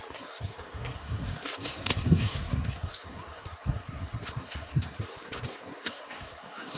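A plastic courier bag crinkling and crackling as it is handled, with irregular sharp clicks and low bumps from handling close to the microphone.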